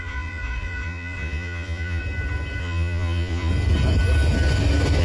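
Railroad crossing warning bell ringing in a steady repeating pattern while an approaching Amtrak passenger train's low rumble grows louder over the last few seconds, coming to cover the bell.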